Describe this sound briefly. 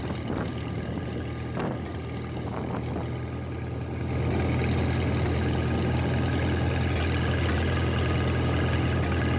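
Engine of a vintage International Harvester tractor running steadily as the tractor is driven along the road.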